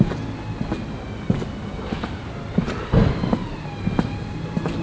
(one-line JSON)
{"title": "velbert, langenberg, hauptstrasse, gang durch altstadt", "description": "gang durch die altstadt von langenberg, mittags, kofsteinpflaster, enge gassen\nstarker an- und abstieg, zu beginn konversation über stadtgeschichte\nsoundmap nrw: social ambiences/ listen to the people - in & outdoor nearfield recordings", "latitude": "51.35", "longitude": "7.12", "altitude": "124", "timezone": "GMT+1"}